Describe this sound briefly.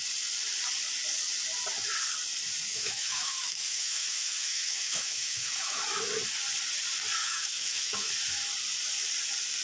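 Onion flower stalks, eggplant and potato sizzling in hot mustard oil in a frying pan: a steady hiss, with a spatula scraping and knocking against the pan now and then as the vegetables are turned.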